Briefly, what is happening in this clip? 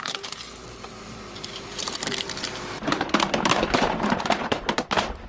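Hard plastic toys cracking, snapping and crunching under a car tyre, in repeated bursts of dense crackling.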